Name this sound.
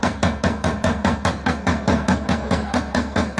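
drum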